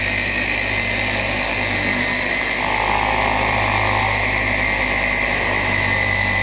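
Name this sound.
polisher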